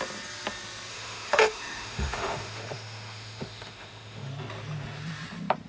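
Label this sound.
handling knocks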